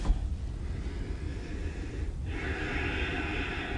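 A woman's slow, audible breathing at rest: a long soft breath, a short pause a little over two seconds in, then another long breath.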